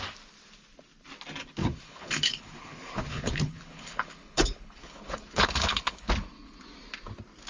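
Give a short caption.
Footsteps crunching and scraping over loose rubble and debris on an uneven floor, with irregular sharp clicks and clinks.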